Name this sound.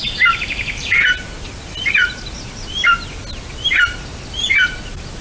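eagle chick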